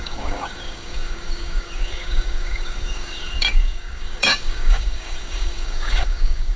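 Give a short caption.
Honey bees buzzing in a steady hum around an opened nuc box, with a few sharp clicks and scrapes as a hive tool pries at the glued-in wooden frames. A steady low rumble sits underneath.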